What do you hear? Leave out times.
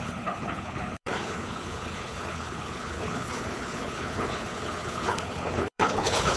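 Volvo tracked excavator's diesel engine running steadily under load, with crunching and cracking of wood debris as the arm tears into the house.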